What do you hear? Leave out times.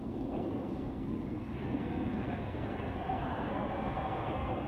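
Four-engine Airbus A380 jet engines during the landing rollout.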